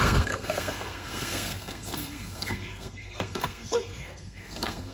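Cardboard packaging and a paper shopping bag being handled: a heavy boxed blender thumps once right at the start, then light rustling and tapping as the box's card sleeve and flaps are worked open.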